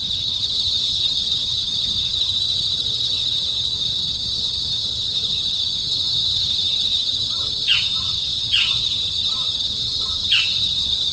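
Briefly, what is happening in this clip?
A steady high insect drone under bird calls.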